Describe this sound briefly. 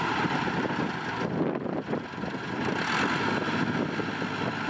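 Massey Ferguson 265 tractor's diesel engine running steadily at low speed as the tractor is driven around.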